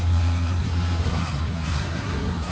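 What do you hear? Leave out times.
Freight cars of a long train rolling past at close range: a steady, continuous low rumble of steel wheels on the rails.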